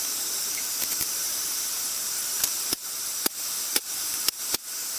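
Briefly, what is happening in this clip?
Hand hammer blows on a steel lawnmower blade over a railroad-rail anvil.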